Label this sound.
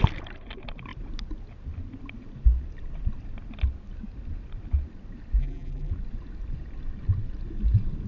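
underwater camera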